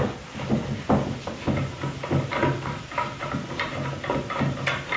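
Homemade wooden bar clamp being handled and adjusted on a wooden box: a sharp wooden knock at the start, then a run of light, irregular clicks and knocks as the jaw slides on the bar and the threaded screw is worked.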